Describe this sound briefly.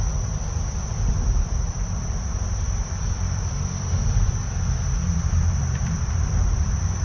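Steady, high-pitched insect chorus holding one pitch throughout, over a continuous low rumble.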